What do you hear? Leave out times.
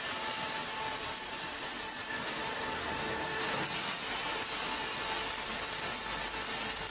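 Welding arc of an automatic four-axis welding machine running continuously on a steel excavator bucket: a steady, loud hiss with faint steady tones underneath.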